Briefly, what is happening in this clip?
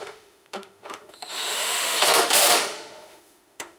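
Bauer 20-volt cordless impact wrench driving the cross-brace nuts tight through a socket and extension. It runs in four short bursts with brief pauses between.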